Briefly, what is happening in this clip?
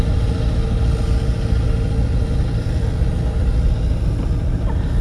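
Steady low engine rumble running throughout.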